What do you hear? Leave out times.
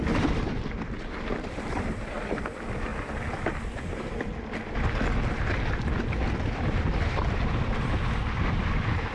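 Mountain bike being ridden on a rough dirt trail: wind rumbling on the camera microphone, with tyre noise and many small clicks and rattles from the bike.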